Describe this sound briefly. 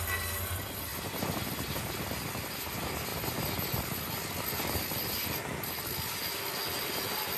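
Grinding wheel on a flexible-shaft grinder running steadily against the repaired break in a cast-iron tractor engine block, a whine over coarse metal grinding.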